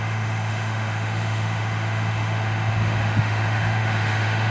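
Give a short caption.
John Deere 3350 tractor's diesel engine working steadily as it pulls a disc harrow through the soil, growing louder as it approaches.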